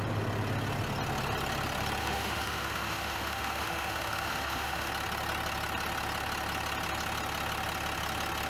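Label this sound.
diesel truck engine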